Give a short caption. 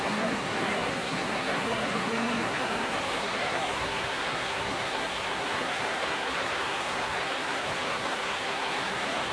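Shallow stream flowing over a pebbly bed, a steady, even rush of water.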